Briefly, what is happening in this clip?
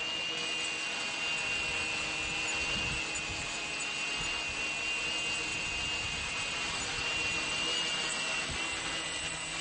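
Quadcopter's electric motors and propellers buzzing steadily as it hovers and flies low, a whine held on several steady pitches.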